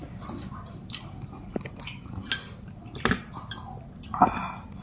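Light clicks and clinks of tableware as food is handled: bamboo chopsticks and a metal spoon against ceramic bowls. A louder, briefly ringing clink comes near the end.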